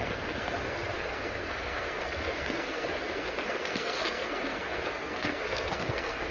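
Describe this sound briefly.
River water rushing steadily over stones.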